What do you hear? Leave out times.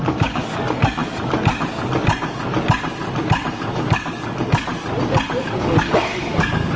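Several old International Harvester stationary engines running together.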